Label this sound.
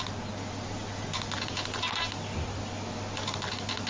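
clicking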